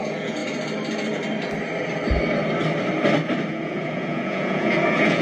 Sound effects > Vehicles
tram sounds emmanuel 11
line, 23, tram